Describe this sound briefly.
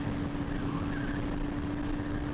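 Heavy wind rush on the mic of a Kawasaki ZX-10R sport bike at highway speed.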